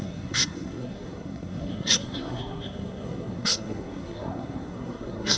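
White-breasted woodswallow calling: four short, sharp calls about one and a half seconds apart, with a faint trill after the second.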